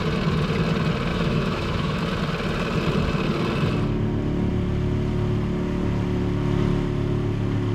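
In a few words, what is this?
outboard motor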